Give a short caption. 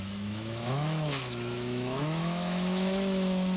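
Formula Offroad buggy's engine revving hard and dropping back over and over as it climbs a steep, loose dirt hill.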